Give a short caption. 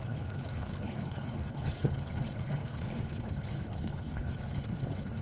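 Steady riding noise from a moving bicycle: low rumble and wind on the bike-mounted camera's microphone, with a light rattle.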